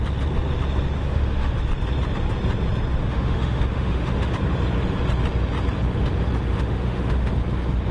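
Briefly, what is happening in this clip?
Vintage farm tractor engines running as the tractors drive past one after another, a steady low drone that shifts in pitch as one gives way to the next.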